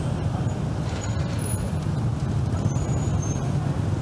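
Steady city street traffic: a continuous low rumble of passing road vehicles.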